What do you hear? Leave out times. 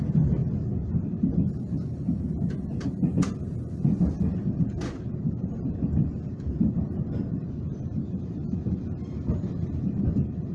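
Taiwan Railways express train running, a steady low rumble heard from inside the passenger car, with a few sharp clicks scattered through it.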